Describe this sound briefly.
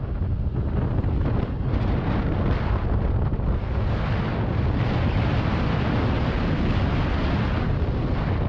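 Wind rushing over the microphone of a scooter riding at speed, with the scooter's road noise beneath.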